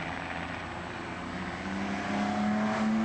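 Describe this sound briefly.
Classic racing car engines revving hard on track, rising in pitch through each gear and dropping back at every change, again and again.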